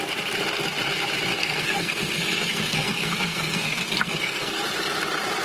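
Electric food processor running steadily, grinding chunks of hard Pecorino Romano sheep's cheese.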